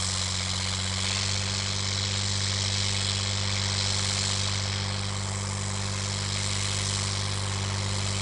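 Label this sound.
tractor engine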